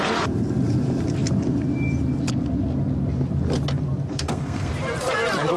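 Car engine running, heard from inside the cabin as a steady low hum, with several sharp clicks over it. Voices break in near the end.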